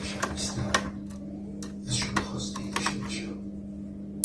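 Scattered light clicks and taps of hard plastic and small parts being handled while a laptop is taken apart, over a steady low hum.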